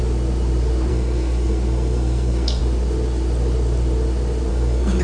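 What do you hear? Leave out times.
A steady low hum of room tone.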